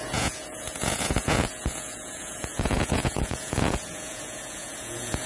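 Small 12-volt Tesla coil running with a steady hum while its sparks jump from a pin on the spherical top load to a hand, crackling in about four bursts.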